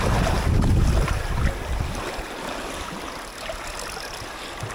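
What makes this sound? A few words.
ocean waves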